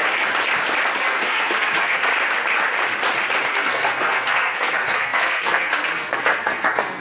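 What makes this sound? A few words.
applause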